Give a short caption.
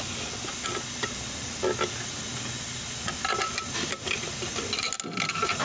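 Big steel snap ring being worked into its groove inside a Chrysler 42RLE transmission case: scattered short metallic clicks and scrapes over a steady background hiss.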